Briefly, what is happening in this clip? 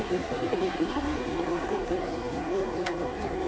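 DBR class diesel locomotive running at low speed while shunting flat wagons, its engine a steady hum that grows louder as it comes close and passes.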